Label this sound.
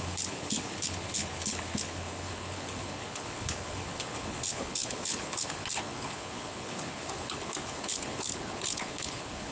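ratchet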